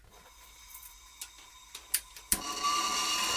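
LP gas hand torch: a few faint clicks, then about two seconds in it lights with a sharp pop and burns with a loud, steady rushing flame. The sound is as loud as a cutting torch, the sign of the high pressure of LP gas compared with butane.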